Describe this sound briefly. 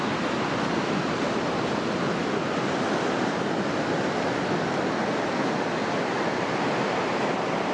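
Surf breaking on a sandy beach: a steady, even rush of waves.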